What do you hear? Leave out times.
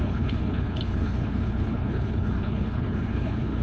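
Double-decker bus engine running steadily in slow traffic, heard from inside on the upper deck.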